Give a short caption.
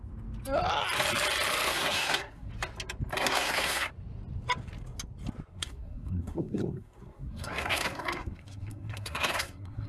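Steel hydraulic floor jack being worked and moved on concrete under a lifted car.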